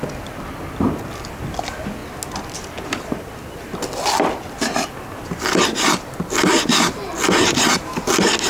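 Chef's knife slicing bell peppers on a wooden cutting board: sharp knocks of the blade on the board, sparse at first, then coming several a second from about halfway.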